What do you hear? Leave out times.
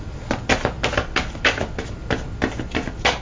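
A Rider-Waite tarot deck being shuffled by hand.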